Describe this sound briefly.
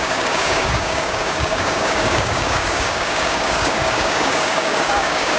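Motorboat underway: a steady rush of water and wind noise.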